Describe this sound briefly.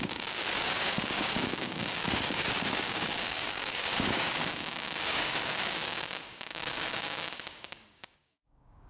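Geisha 1534 Barracuda 10-shot firework cake firing.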